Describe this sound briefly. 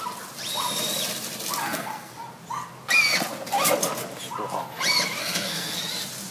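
Traxxas Stampede VXL radio-controlled monster truck running on oversized tyres: a high whine from its electric motor that glides up and down in pitch as it speeds up and slows.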